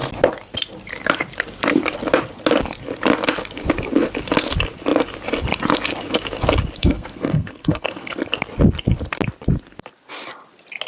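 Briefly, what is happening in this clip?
Close-miked eating sounds: dense, irregular biting, crunching and chewing.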